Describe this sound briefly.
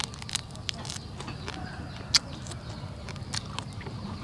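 Crisp crunching as fried quail is bitten and chewed, with sharp irregular crackles throughout. Chickens cluck in the background.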